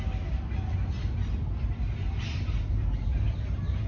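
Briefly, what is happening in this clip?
Outdoor park ambience: birds calling in short, scattered chirps over a steady low rumble.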